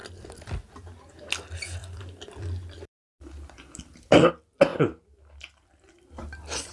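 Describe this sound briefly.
Close-miked eating sounds of a man eating oxtail, rice and sambal with his hands: chewing, lip smacking and wet handling of the food, in many small clicks and smacks.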